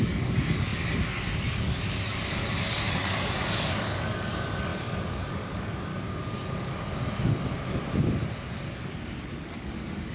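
Jet airliner's engines running as it passes, a steady roar that is loudest at first and slowly fades, with a faint whine in the middle.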